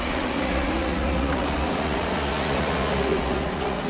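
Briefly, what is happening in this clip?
Road traffic.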